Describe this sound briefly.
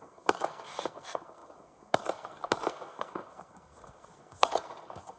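Fireworks going off.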